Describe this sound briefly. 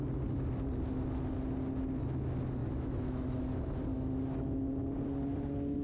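Sport motorcycle engine heard from the rider's seat over wind and road rush. It holds a steady note at cruising speed.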